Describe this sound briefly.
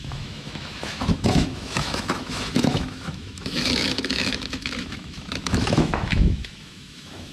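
Masking tape being handled and pressed onto a car's trunk lid.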